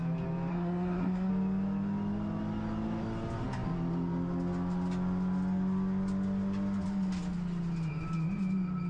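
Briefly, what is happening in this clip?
Honda Civic Type R (FL5) race car's turbocharged four-cylinder engine running at racing speed.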